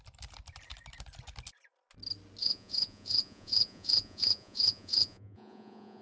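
Rapid typing on a laptop keyboard, a quick run of key clicks. After a short break comes a steady low hum with nine high, evenly spaced chirps over it, about two or three a second, which stop shortly before the end.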